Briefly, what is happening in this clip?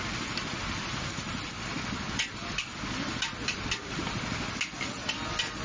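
Kuey teow noodles sizzling in a wok over a gas burner's steady rush.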